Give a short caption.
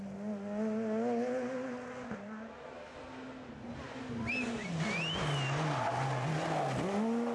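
Super 2000 rally cars' 2.0-litre naturally aspirated four-cylinder engines revving hard at speed, one car after another. Engine pitch climbs and drops sharply again and again through gear changes and lifts off the throttle.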